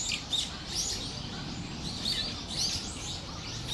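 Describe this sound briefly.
Small birds chirping continuously in a busy chorus of short, high, overlapping notes, with a few lower notes scattered among them.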